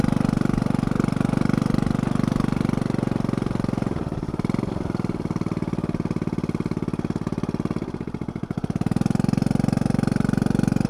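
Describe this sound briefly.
Small step-through motorcycle's engine running under way, riding along a dirt farm track.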